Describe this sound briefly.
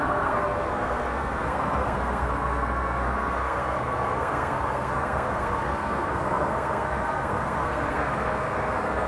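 Compact tractor engine running steadily under load as it pulls a plough through the soil, a constant hum with a few faint held tones that shift slightly in pitch.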